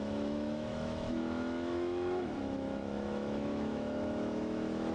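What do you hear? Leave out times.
2020 C8 Corvette's 6.2-litre V8, with long-tube headers, no catalytic converters and a Corsa performance exhaust, heard from inside the cabin at wide open throttle.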